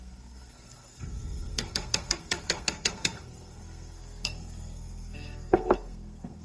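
A utensil clicking rapidly against a cooking pot: about nine quick clicks in a second and a half, then a single click and two louder ringing clinks of metal on the pot or jar. Under them is the steady sizzle of squash slices frying in oil in a skillet.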